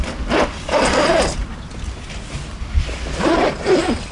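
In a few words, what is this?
zipper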